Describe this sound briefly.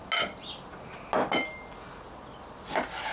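Kitchen tools knocking and clinking on a wooden chopping board, with a few sharp knocks.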